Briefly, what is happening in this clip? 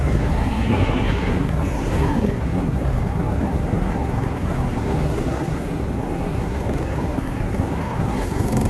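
Steady rush of wind and road noise from a moving motorcycle, with no distinct events.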